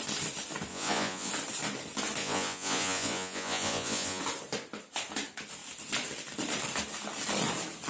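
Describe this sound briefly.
A small dog biting and tugging at a bubble-wrapped, taped plastic parcel, the wrap crinkling and crackling unevenly as it tears at it.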